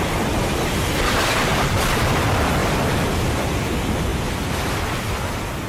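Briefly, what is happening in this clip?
Sound-design rumble.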